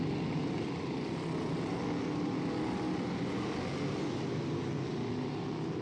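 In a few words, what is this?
lawn mower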